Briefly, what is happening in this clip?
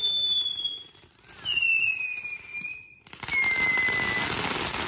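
Ground fountain firework spraying sparks with a steady hissing crackle.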